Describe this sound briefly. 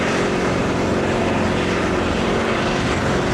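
Airbus CC-330 Husky (A330) turbofan engines running at taxi power: a steady jet rumble with a high whine.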